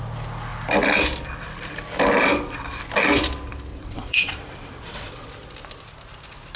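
Three rasping strikes about a second apart as a flame is struck to light wood shavings in a woodstove, followed by a sharp click and another click near the end.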